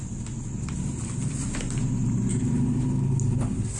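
A vehicle's low engine rumble, growing louder for about three seconds and dropping away near the end as it passes.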